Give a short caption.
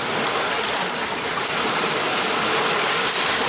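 Ocean waves breaking and washing ashore.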